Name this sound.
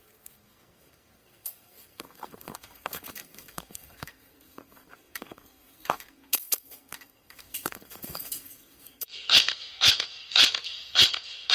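airsoft gun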